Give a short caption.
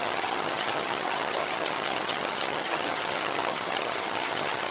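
Rain falling steadily: an even hiss with scattered small drop ticks, unchanging throughout.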